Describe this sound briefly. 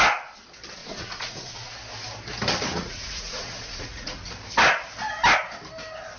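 A dog barking repeatedly in loud, sharp single barks and short runs, with a chicken squawking in between.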